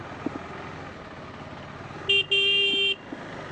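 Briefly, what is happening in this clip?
Motorcycle engine running at low speed on a rough dirt track, with scattered light knocks.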